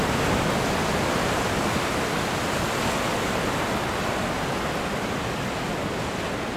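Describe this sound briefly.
Ocean surf washing onto a sandy beach.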